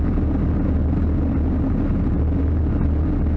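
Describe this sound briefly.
Avian Adventurer homebuilt light aircraft's engine and propeller droning steadily in flight.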